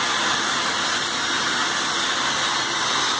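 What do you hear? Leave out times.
Industrial boiler plant running.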